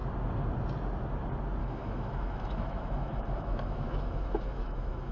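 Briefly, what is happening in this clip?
Steady road and engine noise of a moving car, picked up inside the cabin by a dash camera.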